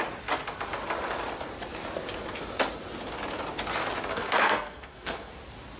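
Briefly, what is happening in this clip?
A few clicks and knocks as a door is handled and opened.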